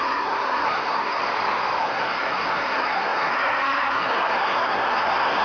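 Electric RC model airplane (an RV-9) flying overhead: a steady propeller hiss with a faint motor hum whose pitch slides slowly, growing louder near the end as it comes closer.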